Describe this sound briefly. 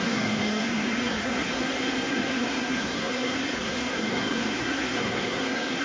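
CNC milling center machining a steel index plate.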